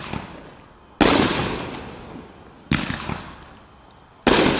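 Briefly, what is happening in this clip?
Brothers Pyrotechnics Daredevil 16-shot 500 g fireworks cake firing.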